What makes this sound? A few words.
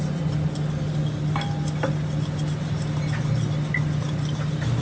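spoon on bowl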